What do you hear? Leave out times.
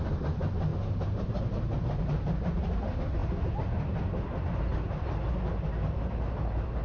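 Water-wheel-driven grain mill running, with a steady rumble and clatter from its belts, pulleys and line shafts and water falling off the wheel.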